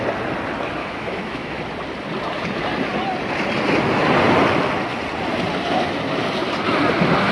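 Small sea waves washing in over shallow water against a rock breakwater, with wind buffeting the microphone. The wash swells twice, about halfway through and again near the end.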